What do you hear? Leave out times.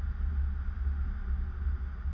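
Airflow rushing over the camera microphone in paraglider flight: a steady low rumble of wind buffeting with a fainter hiss above it.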